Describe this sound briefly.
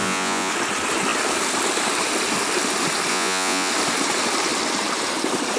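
Spring-fed creek rushing steadily over small waterfalls and cascades, an even roar of water.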